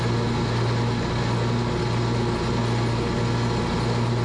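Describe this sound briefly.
Scag Tiger Cat zero-turn mower running steadily while mowing and mulching leaves, its engine and deck together.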